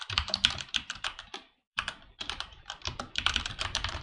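Fast typing on a computer keyboard: a dense run of key clicks with a brief pause about two seconds in.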